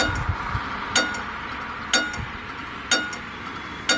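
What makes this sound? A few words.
crossing bell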